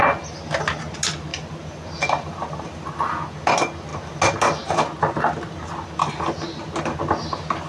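Glass spice jars handled and set down on a granite countertop: an irregular run of sharp clinks and knocks, the loudest near the start and a cluster about three and a half to four and a half seconds in.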